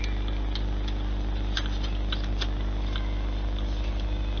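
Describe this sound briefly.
Scattered light clicks and taps of small hand-held objects being handled at a workbench, over a steady low hum.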